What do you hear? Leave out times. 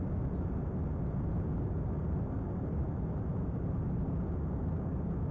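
Steady roar of a twin-engine regional jet's engines and airflow heard inside the passenger cabin during the climb after takeoff.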